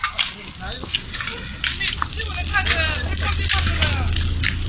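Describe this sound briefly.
Crackling and snapping of a burning pile of cut brush, with scattered sharp pops under distant voices.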